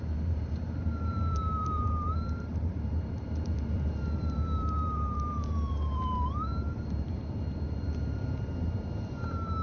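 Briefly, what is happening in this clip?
Police car siren heard from inside the patrol car.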